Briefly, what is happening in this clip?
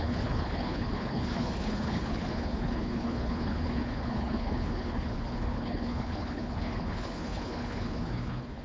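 Class 170 Turbostar diesel multiple unit moving through a station platform, its underfloor diesel engines running with a steady hum that eases off slightly.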